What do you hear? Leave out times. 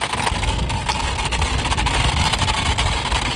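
Toy remote-control car driving over gritty dirt: its small electric motor and gears whir steadily, with many small ticks from the wheels on the grit.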